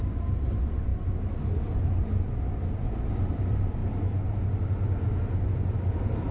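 Hong Kong MTR Island Line M-Train (Metro-Cammell EMU) heard from inside a car while under way: a steady, loud low rumble from the traction equipment and wheels on the rails, the 'strong thunder' noise this car is known for, as the train runs from the station into the tunnel.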